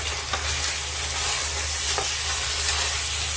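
Chicken pieces with onion, tomato and ground spices sizzling in oil in a pot while a wooden spatula stirs them, with a couple of light knocks of the spatula against the pot, over a steady low hum. This is the bhuna stage, where the masala and chicken are fried together.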